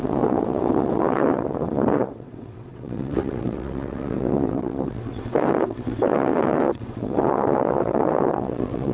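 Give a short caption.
Motorcycle engine running as the bike pulls away and rides off at low speed.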